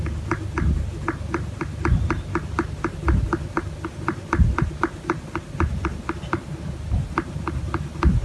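Blue colour pencil scratching on paper in quick, even back-and-forth strokes, about four a second, with a short break about six seconds in. Dull low bumps from the hand and ruler shifting on the paper sound underneath.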